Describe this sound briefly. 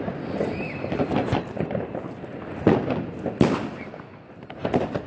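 New Year's Eve fireworks and firecrackers going off all around in a dense, continuous crackle of bangs.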